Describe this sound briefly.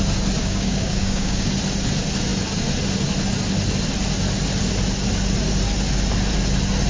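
Train running noise: a steady rushing of wheels and air with a low hum underneath.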